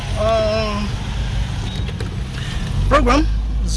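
Steady low rumble of a car's engine and tyres heard from inside the moving vehicle, with two short fragments of a man's voice, one near the start and one rising in pitch about three seconds in.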